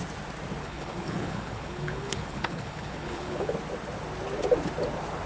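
Domestic pigeons cooing: soft, low warbling coos that come more often in the second half, with a few faint sharp clicks.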